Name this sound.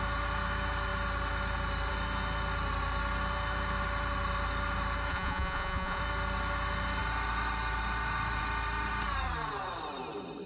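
wood lathe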